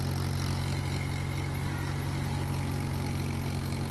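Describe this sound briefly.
Mahindra 575 tractor's diesel engine running steadily at about 1,500 rpm, driving a wheat thresher.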